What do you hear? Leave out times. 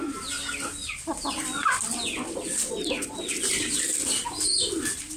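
Long-tailed parrot-beak gamefowl roosters clucking on and off.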